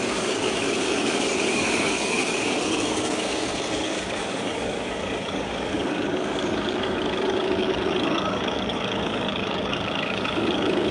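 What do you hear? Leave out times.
Radio-controlled scale model tanks running, their onboard sound units playing engine sounds through small speakers. The engine note comes and goes in stretches as the throttle changes, with a higher whine at times.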